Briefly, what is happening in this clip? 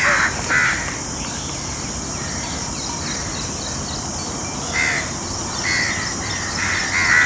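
Harsh cawing bird calls in several short groups of two or three, over a steady high hiss.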